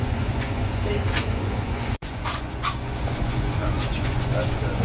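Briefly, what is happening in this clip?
Busy shop room tone: a steady low hum under indistinct talk, with scattered rustles and small clicks of plastic bags and goods being handled at the counter.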